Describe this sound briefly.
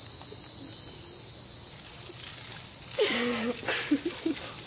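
Steady faint outdoor hiss.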